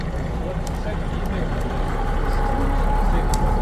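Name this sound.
car engine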